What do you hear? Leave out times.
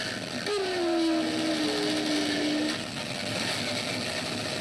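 Deliberately distorted, blown-out 'earrape' edit of a recording playing back from laptop speakers: harsh, noisy hiss that cuts in and out in blocks.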